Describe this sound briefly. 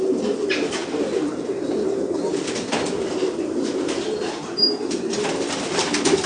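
Homing pigeons in a loft cooing continuously, several voices overlapping.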